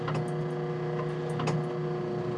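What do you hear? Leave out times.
Vintage black-and-white photobooth's developing mechanism running.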